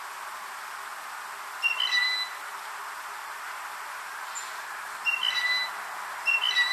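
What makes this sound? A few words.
blue jay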